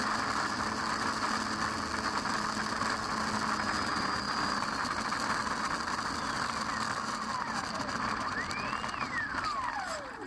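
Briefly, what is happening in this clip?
Onboard sound of a Drifter Ultralight electric RC model plane rolling along asphalt: a steady, loud hiss and rattle from its brushless motor, propeller and wheels.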